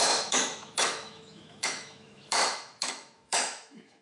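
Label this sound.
hammer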